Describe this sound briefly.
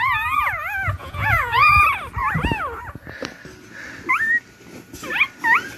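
Newborn beagle puppies whimpering and squealing with high, wavering cries as they crawl about hungry, searching for their mother's milk.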